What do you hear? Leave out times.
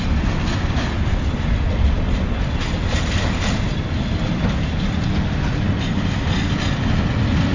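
Freight train of container wagons rolling past close by: a steady rumble of wagons and wheels on the rails.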